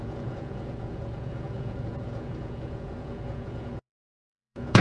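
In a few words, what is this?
microwave oven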